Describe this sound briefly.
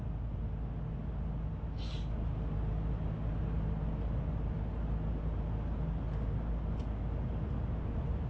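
Heavy truck driving at steady speed, heard from the cab.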